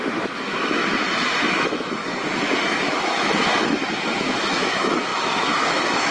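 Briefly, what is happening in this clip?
Airbus A330-300 airliner's jet engines running steadily as it taxis along the runway: a broad rushing noise with a faint high whine above it and no spool-up to takeoff power.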